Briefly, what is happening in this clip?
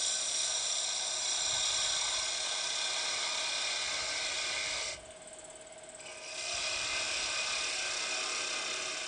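Wood lathe running with a steady motor tone while a hand-held turning tool cuts the spinning wood, a continuous scraping cutting noise.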